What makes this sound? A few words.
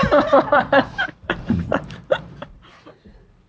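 laughter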